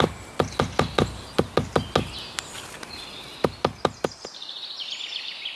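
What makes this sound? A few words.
axe tapping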